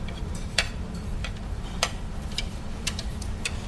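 Steady low rumble of a large ferry's engines and hull vibration heard inside a passenger cabin, with light clicks and ticks every half second to second.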